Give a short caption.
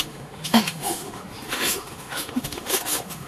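Person eating a braised chicken drumstick, chewing and pulling the meat off by hand: a run of irregular small clicks.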